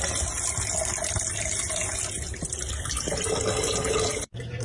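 Kitchen faucet running a thin, steady stream of water into a sink, a continuous splashing hiss that cuts off abruptly near the end.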